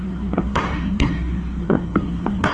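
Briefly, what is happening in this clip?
A 25-shot consumer fireworks cake firing.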